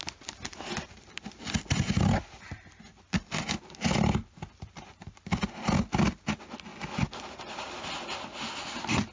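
Scissors cutting and scraping at the tape of a cardboard box, with irregular knocks and rustles from handling the box; the loudest bursts come about one and a half, three and a half and five and a half seconds in.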